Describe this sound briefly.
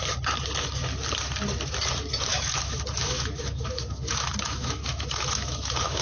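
A sheet of paper crinkling and rustling as hands press and fold it down over a bowl of sifted flour, with a steady crackle of small clicks.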